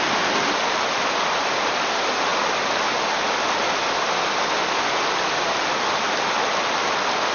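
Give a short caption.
Shallow river water rushing over a low weir and rocks: a steady, unbroken rush.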